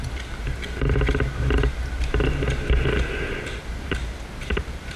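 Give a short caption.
Irregular knocks and thumps over a low outdoor rumble.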